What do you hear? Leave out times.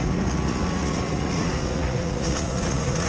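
Snowmobile engine running under way, its pitch rising and falling with the throttle, over a steady rush of wind and track noise.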